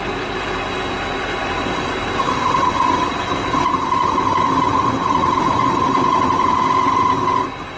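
Vevor MX400 mini lathe running at about 500–600 RPM. About two seconds in, the cutting tool meets the spinning rod end to cut a chamfer, adding a high, wavering whine over the motor hum that stops shortly before the end.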